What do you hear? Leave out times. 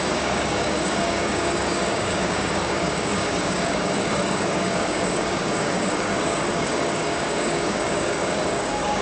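Miyakoshi MTP-series wide-format textile inkjet printer running.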